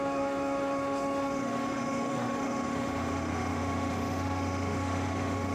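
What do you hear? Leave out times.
TurboChef Tornado high-speed toasting oven running a cook cycle: a steady machine hum from its blower and microwave.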